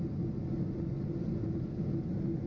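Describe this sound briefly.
Cabin noise of a Boeing 777-200LR climbing after takeoff: a steady, loud rush of engine and airflow with a low hum.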